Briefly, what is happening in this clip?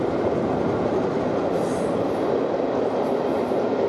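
Steam locomotive 60163 Tornado, a Peppercorn A1 Pacific, passing at speed with a train of Pullman coaches.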